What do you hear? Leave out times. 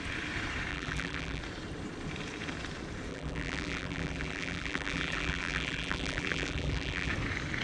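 Steady rush of wind over the microphone and tyre rumble on a dirt trail, with scattered clicks and rattles from a Diamondback Mission 2 mountain bike descending at speed.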